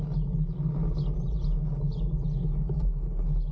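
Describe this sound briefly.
Steady low wind rumble on a bike-mounted camera's microphone while cycling, mixed with tyre noise on the paved path.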